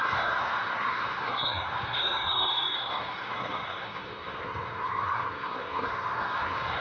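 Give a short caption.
Echoing ambience of a busy sports hall: many voices chattering and calling, with volleyballs bouncing on the court floor now and then.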